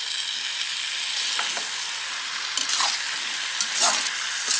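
Kwetiau noodles stir-frying in a wok, sizzling steadily, with a few scrapes of the spatula against the pan.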